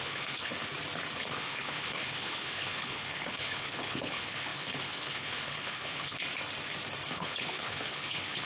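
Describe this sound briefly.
Chicken fillet pieces deep-frying in hot oil in a wok: a steady sizzle with scattered pops and crackles.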